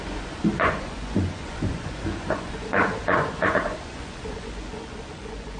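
Several knocks and clunks, spaced out at first and then three louder ones in quick succession about two and a half seconds in.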